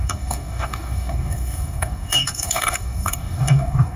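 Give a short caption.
Metal spoon clinking against a glass beaker and scraping as powdered sugar rocket fuel is scooped into a PVC pipe.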